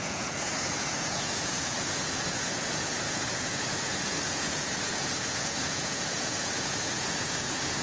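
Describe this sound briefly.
Waterfall: water pouring over rocks in a steady rush.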